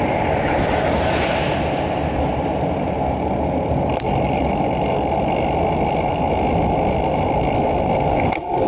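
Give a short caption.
Wind buffeting the microphone of a bicycle-mounted camera, with tyre and road rumble, as the bicycle rides along a road. Two sharp knocks.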